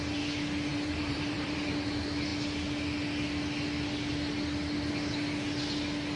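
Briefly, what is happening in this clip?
Aschersleben SZ 2000x1500x9000 slideway grinding machine running and grinding a workpiece with its tilted grinding head: a steady hum with an even hiss over it.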